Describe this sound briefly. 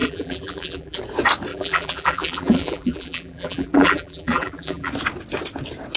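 A person eating close to the microphone: irregular wet chewing and mouth clicks, with occasional sharper crunches.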